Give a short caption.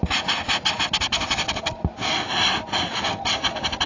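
Pencil lead scratching across textured paper in short drawing strokes, with brief pauses between lines.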